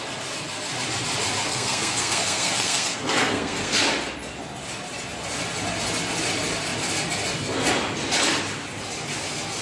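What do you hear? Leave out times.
Automatic chain link fence machine running, weaving wire into diamond mesh.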